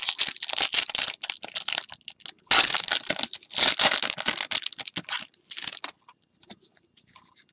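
Plastic wrapper on a trading-card pack being crinkled and torn open by hand, a busy run of crackling that stops about five and a half seconds in, leaving only a few faint ticks.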